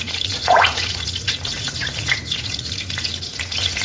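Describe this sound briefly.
Breaded tuna and cauliflower balls frying in shallow sunflower oil in a stainless steel pan.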